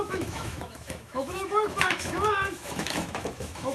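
Mostly a person's high, coaxing speech. Between the words there are a few short clicks and rustles as a dog paws and bites at a small cardboard box.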